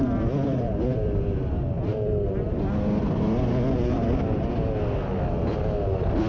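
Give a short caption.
Dirt bike engine heard from on the bike, revving up and down continuously as it is ridden hard around a motocross track, the pitch rising and dropping with throttle and gear changes.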